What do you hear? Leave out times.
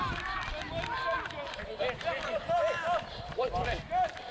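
Rugby referee's running footfalls on an artificial-turf pitch, picked up close by a body-worn camera as a steady run of thuds with clothing rustle.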